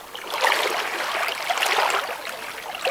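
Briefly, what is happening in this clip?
Legs in chest waders pushing through shallow river water.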